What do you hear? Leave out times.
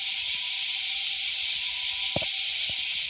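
Cicadas buzzing in a steady, dense chorus, heard as an even high hiss.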